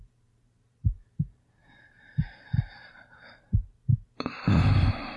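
Slow heartbeat heard close up, a low double thump (lub-dub) about every 1.3 seconds, with soft breathing over it that grows into a long, louder breath about two-thirds of the way through.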